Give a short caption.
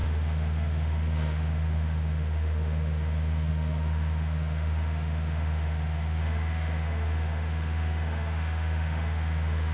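Kioti DK40se diesel tractor engine running steadily.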